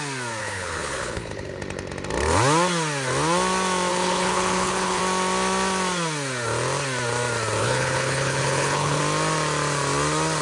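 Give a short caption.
Corded electric chainsaw cutting into a log: its motor whine rises as it speeds up and sinks in pitch when the chain bites into the wood.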